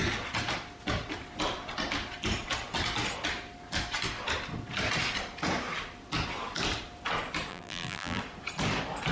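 A dog and a cat playing rough on a hardwood floor: irregular scuffs, taps and thumps of paws and claws on the boards, several a second.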